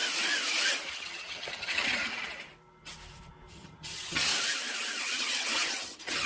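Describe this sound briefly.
Right-angle electric sander-polisher with a sanding disc grinding against the steel panel of a van door. Its motor whine wavers as the pressure on the disc changes.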